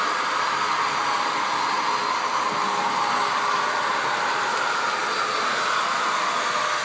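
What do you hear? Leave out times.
Märklin model freight train with three electric locomotives coupled together, running along the track.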